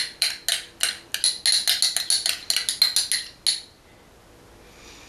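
Metal spoon clinking and scraping against a small bowl and a glass jar while spooning out mayonnaise: quick, ringing clinks about five a second that stop about three and a half seconds in.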